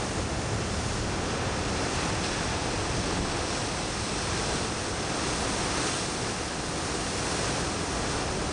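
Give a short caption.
Ocean surf: a steady rush of breaking waves and moving water, swelling gently in level.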